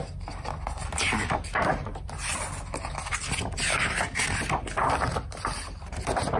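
Pages of a hardback picture book being handled and turned, with a few short paper rustles and scrapes.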